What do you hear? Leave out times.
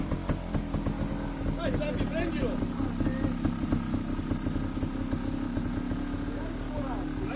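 Trials motorcycle engine idling with a fast, even firing beat.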